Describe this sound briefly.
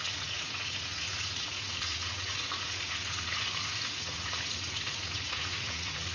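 Prawns deep-frying in hot oil in a wok, a steady crackling sizzle, with a low steady hum underneath.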